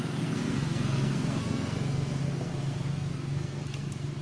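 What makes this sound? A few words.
vehicle engine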